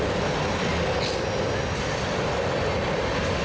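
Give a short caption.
Union Pacific freight train rolling past, a long string of open-top gondola cars giving a steady roar of wheels on rail.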